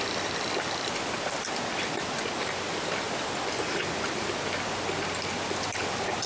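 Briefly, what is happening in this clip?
A person chewing a mouthful of dry biscuit with no drink.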